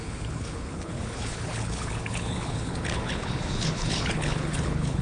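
Low, steady hum of a radio-controlled boat's 12 V 775 brushed electric motor running on the water, with a few faint clicks.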